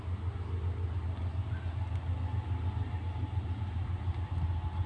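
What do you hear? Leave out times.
Steady low rumble of a diesel-electric locomotive heard from a distance as the train comes out of the tunnel toward the track-side listener.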